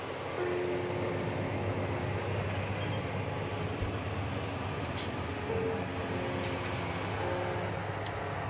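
A steady, loud rumbling noise, with a few short, faint high chirps over it.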